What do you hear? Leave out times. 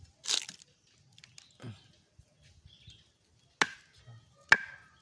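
A knife blade prying open the hard husks of gayam (Tahitian chestnut) fruits.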